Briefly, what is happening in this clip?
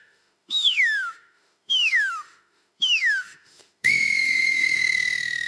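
A man whistling an imitation of the smooth-billed ani (anu-preto) call through cupped hands.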